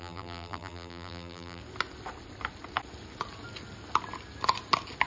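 Minced beef frying in a pan, a steady sizzle as it browns while it is stirred, with sharp clicks that come more often and louder in the second half.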